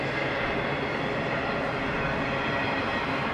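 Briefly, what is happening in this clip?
Intermodal freight train's cars rolling past, a steady rumble of steel wheels on rail.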